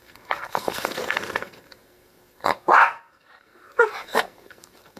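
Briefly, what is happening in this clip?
Small long-haired dog barking in short, scattered barks during play.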